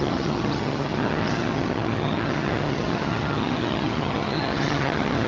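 Outdoor ambience: a steady hum of distant traffic with small birds giving short high chirps now and then.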